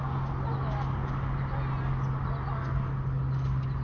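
Footsteps on sand with rough outdoor noise, a steady low hum throughout and faint voices in the background.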